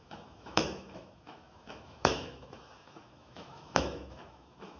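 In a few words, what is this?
ball bounce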